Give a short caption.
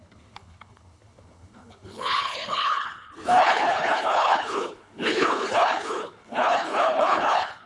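A unit of soldiers shouting in unison as a drill.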